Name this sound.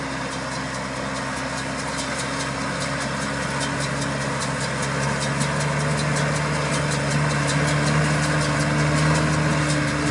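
tractor engine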